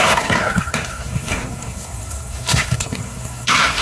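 A wire-mesh skimmer knocking and scraping in a metal pot of boiled corn and seafood as the food is scooped out. There is a loud clank with a brief ring at the start, scattered knocks after it, and a scrape near the end.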